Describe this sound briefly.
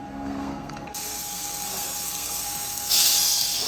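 Compressed-air hiss from a plastic moulding machine over its steady running hum.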